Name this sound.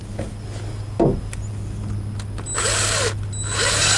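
cordless drill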